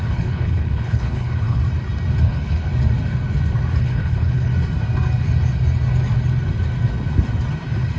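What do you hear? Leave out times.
Freight train of covered hopper cars rolling past: a steady low rumble of steel wheels on the rails.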